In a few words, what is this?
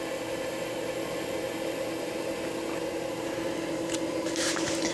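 hum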